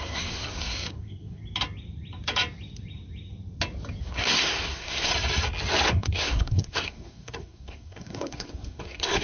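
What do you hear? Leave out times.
DeWalt cordless impact driver backing out hex-head bolts from a fog-light bracket.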